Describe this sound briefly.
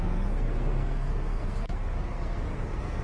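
City street traffic: motor vehicles running and passing.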